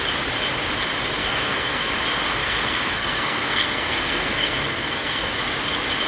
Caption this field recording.
In der Privatbrauerei Stauder. Der Klang der Flaschenabfüllungsanlage. Inside the private brewery Satuder. The sound of the bottling. Projekt - Stadtklang//: Hörorte - topographic field recordings and social ambiences